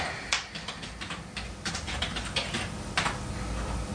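Computer keyboard typing: scattered single key clicks, irregularly spaced, over a low steady room hum.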